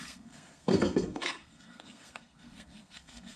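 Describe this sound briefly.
Farrier's hoof rasp filing a horse's hoof wall: runs of quick back-and-forth scraping strokes.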